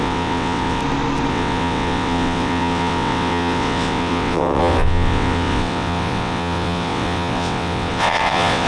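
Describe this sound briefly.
Bagel bakery kitchen.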